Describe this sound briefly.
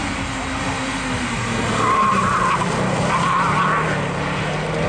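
Racing car engines passing on a slalom course. First an engine running hard.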